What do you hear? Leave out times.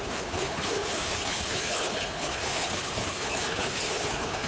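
Freight train wagons rolling past close by: a steady clatter and rumble of steel wheels on the rails.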